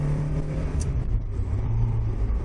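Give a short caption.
Toyota AE86's four-cylinder engine pulling hard through two gears.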